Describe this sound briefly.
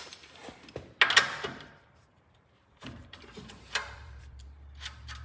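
Metal clicks and scrapes of a wrench working the 18 mm top nut of a front sway bar end link.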